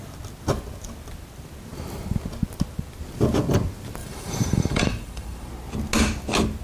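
Light knocks and rubbing as a spirit level is handled against a threaded steel rod and the baseboard, with one sharp knock a little before the end.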